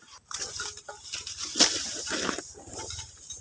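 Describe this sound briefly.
Dry oil palm fronds rustling and crackling, with sharp knocks of a pole-mounted steel harvesting chisel against the palm.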